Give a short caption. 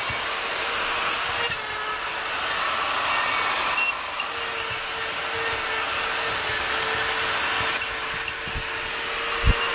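Electric die grinder running continuously with a saber-tooth flame bit, grinding and shaping wood with a steady high whine.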